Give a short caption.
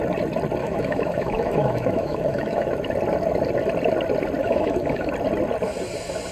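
Scuba diver breathing through a regulator underwater.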